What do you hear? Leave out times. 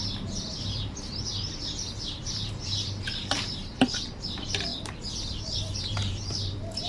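Many small birds chirping continuously in a dense chorus.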